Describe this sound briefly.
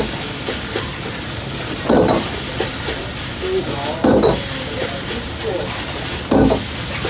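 Fried rice sizzling in a wok over a gas burner, with a steady hiss.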